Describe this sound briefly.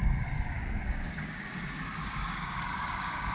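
Whine of the motors in a radio-controlled Caterpillar D5G bulldozer model, its pitch shifting slightly as it drives and pushes. Under it, dirt and stones crunch under the tracks and blade.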